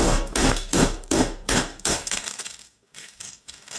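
Claw hammer striking the plastic case of a Sony Walkman WM-EX102 cassette player, quick blows about three a second to crack it open. The blows stop about two seconds in, followed by a few softer knocks and clatter of plastic parts.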